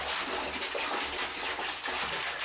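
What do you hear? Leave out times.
A boxer dog pawing and splashing in shallow bathwater in a bathtub: a quick irregular run of splashes and sloshing.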